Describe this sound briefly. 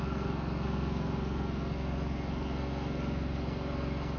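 Bosch VarioPerfect washing machine with EcoSilence Drive brushless motor, running its drum at a steady speed in service mode: a constant hum made of several steady tones, with no rise or fall in speed.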